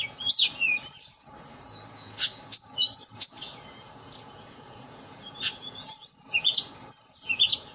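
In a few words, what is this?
flycatcher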